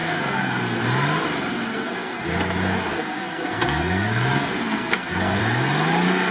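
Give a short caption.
Stock UAZ-469 off-roader's engine revved up and eased off over and over, about eight rising surges, as it works through deep mud in a struggle for traction.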